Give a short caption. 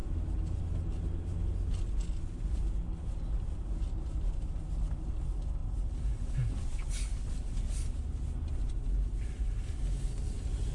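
A steady low rumble.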